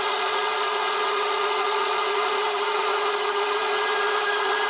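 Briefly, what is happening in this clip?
DeWalt DW618 router running at speed and cutting wood, guided freehand along a sign board's edge: a really loud, steady whine over the hiss of the cut.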